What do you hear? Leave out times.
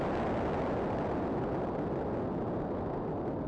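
Loud, steady rushing of airflow over the onboard camera's microphone on an RC motor glider in flight.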